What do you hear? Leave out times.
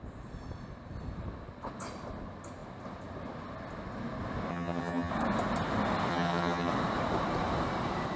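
PKP Intercity EU07 electric locomotive and its passenger coaches pulling into a station.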